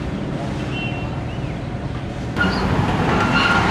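Street ambience with road traffic noise, growing louder about two and a half seconds in, with faint voices in the background.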